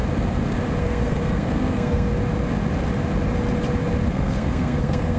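Airbus airliner on final approach, fully configured for landing: a steady rush of engine and airflow noise, with a steady mid-pitched hum running through it.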